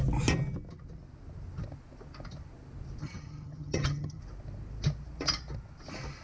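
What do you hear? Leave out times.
Socket wrench work on the top nut of a rear shock absorber: irregular sharp metal clicks and clinks of the socket and tool against the shock hardware.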